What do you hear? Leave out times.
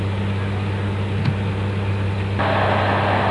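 Steady low hum like an idling motor, under a hiss of outdoor background noise.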